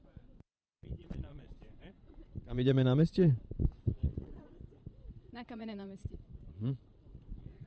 placetellers walk bratislava :: kamenne namestie - placetellers walk :: namestie snp
about 20 people on their way...
abstract:
short discussion about where to go :: so, heading to kamenne namestie, which is identified as "kamideme namestie" - "where do we go square" :: some street merchants on the way :: all the best for your health! :: sounds of the traffic light